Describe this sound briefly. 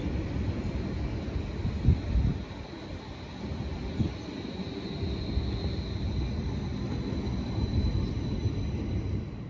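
A Transport for Wales diesel multiple unit running through the station: a steady rumble of engines and wheels on the track.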